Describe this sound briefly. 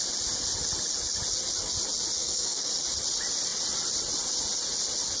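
Steady, high-pitched chorus of insects, an even buzz with a fine, rapid pulse.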